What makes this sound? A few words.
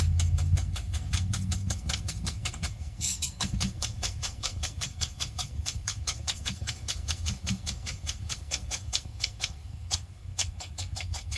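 paintbrush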